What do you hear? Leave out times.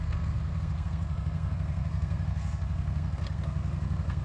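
Small garden-tractor engine running hard and being revved up and back down several times.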